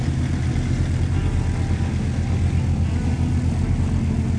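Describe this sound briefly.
Twin piston engines and propellers of a Partenavia P.68 running at low taxi power, a steady low propeller drone with an even beat.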